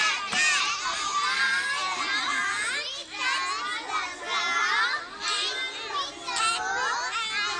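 A group of young children's voices chattering and calling out all at once, many high voices overlapping without pause.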